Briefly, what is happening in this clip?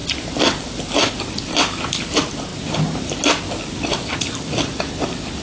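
A person chewing and crunching food close to the microphone.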